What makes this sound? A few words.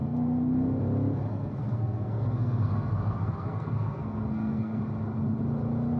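car engine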